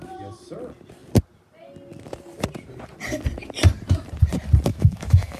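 A single sharp click about a second in, then, from about halfway through, a quick irregular run of low thuds, about four a second: footsteps on a floor close to a handheld phone's microphone as it is carried.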